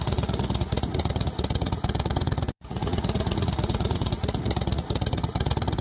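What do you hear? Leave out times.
Vintage motorcycle engine running with a rapid, even exhaust beat.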